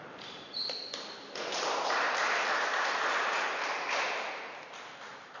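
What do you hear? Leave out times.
Table tennis balls clicking off bats and tables, from the doubles rally and from other tables in play, with loud voices and shouts between points.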